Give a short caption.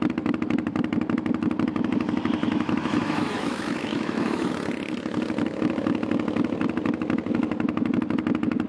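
Sport quad (ATV) engines.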